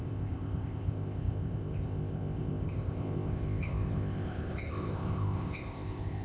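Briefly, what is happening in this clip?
Metra commuter train of stainless-steel bilevel cars approaching and passing.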